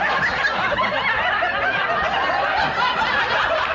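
Many people laughing at once, their voices overlapping.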